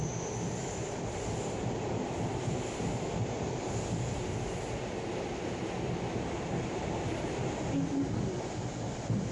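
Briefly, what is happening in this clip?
Suburban electric train running, heard from inside the passenger car: a steady, loud rumble of wheels on the rails and the car's running gear.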